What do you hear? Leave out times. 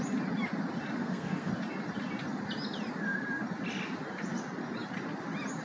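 Outdoor ambience picked up by a Redmi 4X phone microphone: a steady low background noise with scattered short bird chirps throughout.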